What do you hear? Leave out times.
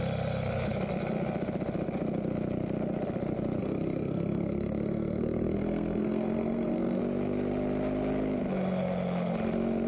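Mini bike engine at racing speed on a dirt flat track, its pitch climbing in long runs and dropping back several times as the throttle opens and eases off around the laps.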